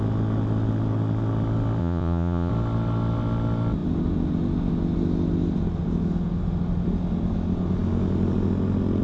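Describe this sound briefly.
A CFMoto Papio XO-1 mini motorcycle's single-cylinder engine running steadily under way.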